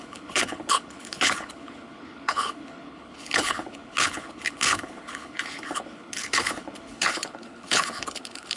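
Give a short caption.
Sharp knocks on wood: a few scattered ones.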